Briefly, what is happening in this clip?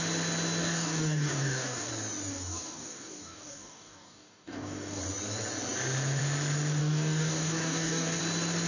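Kitchen blender motor running from a homemade 12 V to 220 V inverter, switched on and off in three runs.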